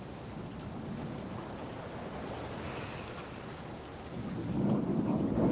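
Celery frying in oil in a frying pan: a steady sizzle that grows louder about four and a half seconds in.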